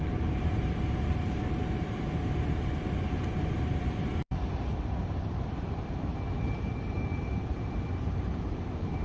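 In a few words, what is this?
airliner cabin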